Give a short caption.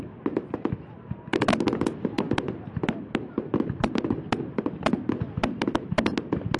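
Fireworks display.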